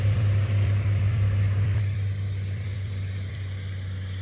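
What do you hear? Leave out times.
A tow truck drives past on a wet road: its engine runs with a low rumble and its tyres hiss on the wet asphalt.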